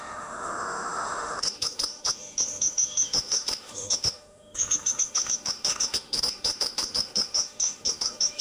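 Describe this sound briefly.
Budgerigars calling: a few short warbling chirps that rise and fall.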